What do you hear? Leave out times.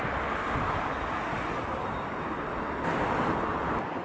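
Steady vehicle noise.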